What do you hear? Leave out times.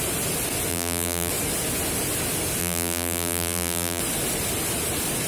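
Loud, steady roar of a can-making production line: machinery and wire-mesh conveyors carrying empty metal can bodies, a dense even noise with no distinct knocks or rhythm.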